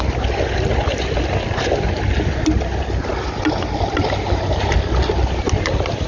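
Wind rumbling on the microphone while someone wades through shallow tidal water over a mud flat, their steps giving a few sharp clicks and splashes, with a cluster near the end.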